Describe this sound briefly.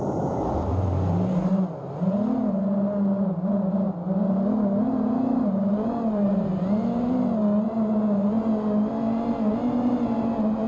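FPV racing quadcopter's brushless motors and propellers whining.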